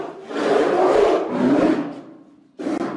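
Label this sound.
animal roar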